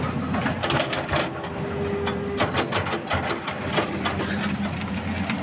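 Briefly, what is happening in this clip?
Tata Hitachi crawler excavator's diesel engine running steadily under load while its bucket scoops crushed stone, with gravel and rock clattering throughout.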